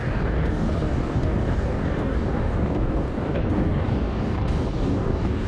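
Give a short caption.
Steady noise of a vehicle on the move: engine drone and wind rushing over the microphone, unchanging throughout.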